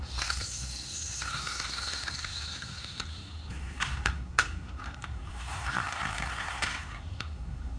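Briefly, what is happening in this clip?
Plastic toy vehicle wheels rolling and scraping across a tiled floor in several short bursts.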